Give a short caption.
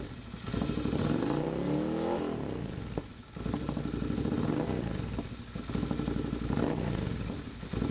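Ducati Scrambler 803's air-cooled L-twin engine running through an Akrapovic titanium slip-on silencer, idling and being revved repeatedly in short blips.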